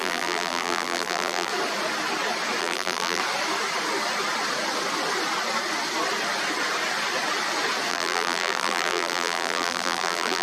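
Steady, even rushing noise with no distinct events, with little deep rumble in it.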